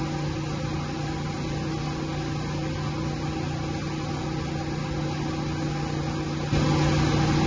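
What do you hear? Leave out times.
Steady machinery noise of motors running in a pump room, with a steady low hum.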